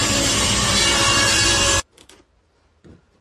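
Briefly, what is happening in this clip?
Table saw blade cutting through a thick block of softwood.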